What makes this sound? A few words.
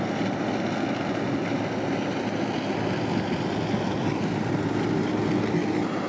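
farm machinery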